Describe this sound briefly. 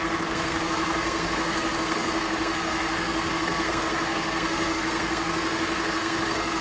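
Vehicle engines idling steadily, with a constant droning tone underneath.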